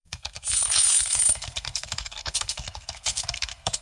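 Fast, irregular clicking of computer-keyboard typing, a quick run of key presses starting about a quarter second in and stopping just before the end.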